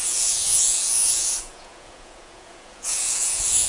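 Hairspray being sprayed onto freshly curled hair in two long hissing bursts. The first stops about one and a half seconds in, and the second starts about three seconds in and lasts about a second.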